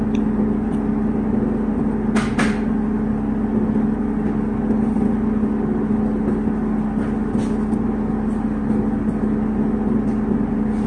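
Steady machine hum, with a few faint light ticks over it and a brief double click about two and a half seconds in.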